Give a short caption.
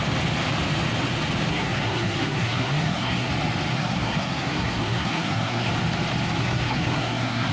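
A New Holland crawler combine harvester's diesel engine and threshing machinery running steadily as it harvests rice, a continuous mechanical drone with no change in level.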